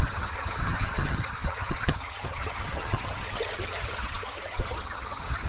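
Small creek's water running and swirling through an eddy, a steady rushing hiss with irregular low bumps on the microphone beneath it. A thin, steady high whine runs through it.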